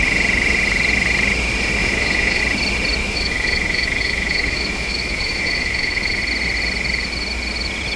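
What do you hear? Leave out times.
Steady chorus of calling insects and frogs: a continuous high trill, with a faster pulsing chirp above it that drops out and returns.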